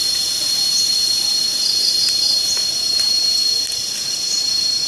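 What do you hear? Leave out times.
Insects droning in one steady high-pitched tone.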